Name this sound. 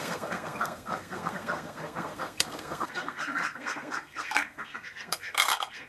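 animals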